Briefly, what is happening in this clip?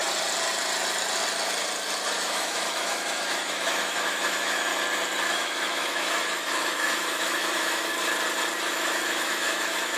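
Doll 347 toy live-steam engine running steadily at speed, belt-driving a Bing toy fountain pump; a continuous, even mechanical whir with the fountain's water spraying.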